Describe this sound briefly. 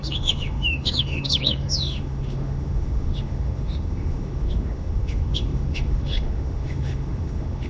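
Small songbirds twittering.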